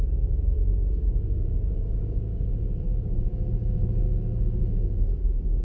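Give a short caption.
Mercedes-Benz SLK 55 AMG's V8 engine rumbling at town speed, heard from a dashcam on the car, with tyre and road noise underneath.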